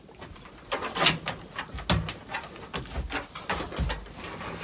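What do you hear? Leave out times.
A large wolf moving about on a wooden platform.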